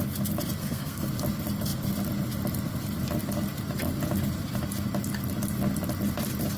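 Kitchen faucet running steadily into a sink while a toothbrush scrubs flux off the solder lines of a stained glass piece, adding many small clicks and splashes.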